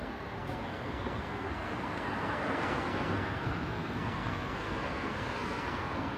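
A car driving past on the street, its tyre and road noise growing to a peak about halfway through, then fading away.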